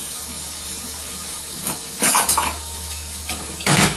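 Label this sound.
cooking sauce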